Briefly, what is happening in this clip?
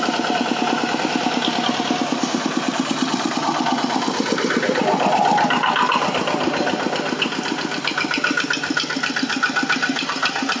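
An engine running steadily at an even idle-like pulse.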